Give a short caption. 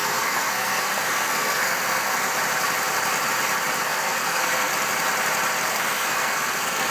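Engine driving a large irrigation water pump, running steadily, with water gushing from the pump's outlet pipe.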